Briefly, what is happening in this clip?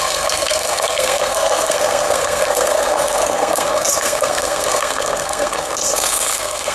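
Beaten eggs frying in hot oil in a stainless steel pot, a steady sizzle, with a fork stirring them and clicking now and then against the pot.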